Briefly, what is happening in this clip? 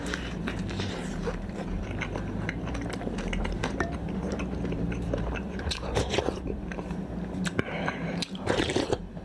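Close-miked eating: chewing, with several slurps of soup and noodles from a wooden spoon, and many small clicks of the spoon against a glass bowl.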